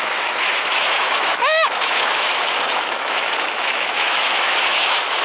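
Sur-Ron Light Bee electric dirt bike with a KO Moto motor and controller, being ridden on a dirt trail: a steady rush of wind and tyre noise, with a brief whine that rises and falls about one and a half seconds in.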